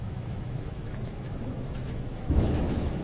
Sound postcard of the streets of Palermo on the 23rd of June. This track is a composition of different recordings made on this day in the garden of the Palazzo dei Normanni, in San Giovanni degli Eremiti, in the cathedral of Palermo and in the streets of the historical center.
Recorded on a Zoom H4N.